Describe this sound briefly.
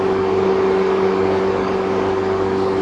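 Electric drum wood chipper running with a steady hum and a few steady tones.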